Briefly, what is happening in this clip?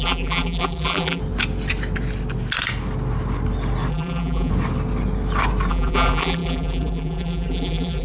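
Gloved hands handling and opening cardboard perfume boxes: scattered light taps and scrapes over a faint steady hum.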